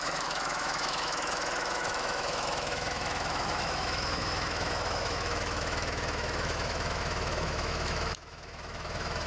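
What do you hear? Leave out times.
Tractor engine running steadily, heard close up from on board.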